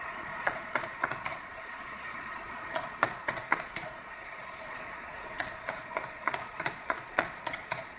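Laptop keyboard keys tapped in three short runs of clicks, a handful of keystrokes each, as digits and Enter are keyed in on the numeric keypad. A faint steady hum lies underneath.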